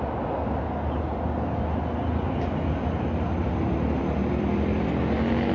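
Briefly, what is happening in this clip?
Hitachi diesel-electric locomotive 4510 hauling express train 86 past on the track.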